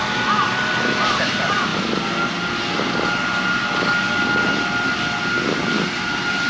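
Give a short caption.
A steady, distant engine drone.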